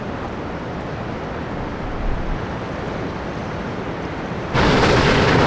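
Steady rushing of river water, faint at first, then jumping suddenly to a much louder, brighter rush of water about five seconds in.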